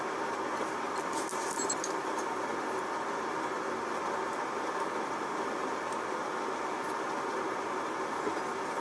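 Steady background hiss of workshop room noise, with a few light metallic clinks about one to one and a half seconds in as steel tube offcuts and a steel square are handled. The hiss drops away sharply just before the end.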